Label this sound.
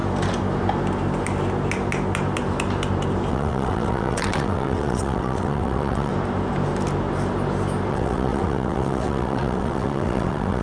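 plastic toys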